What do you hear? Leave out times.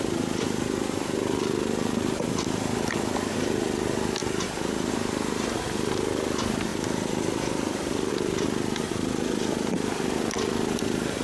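Long-haired tabby cat purring faintly and steadily, the purr swelling and fading slowly.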